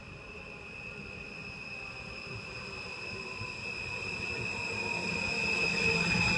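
Stadler FLIRT 3 electric train pulling into the station, growing steadily louder as it nears. It gives a steady high-pitched whine, and the rumble of the running gear swells in the last few seconds as it passes close by.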